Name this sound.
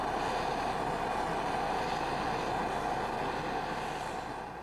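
gas torch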